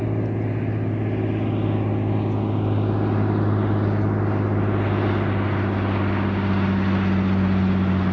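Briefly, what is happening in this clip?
Hawker Hurricane Mk I's Rolls-Royce Merlin III V12 engine with a steady drone on approach, its pitch falling as it comes in to land and settling lower and quieter.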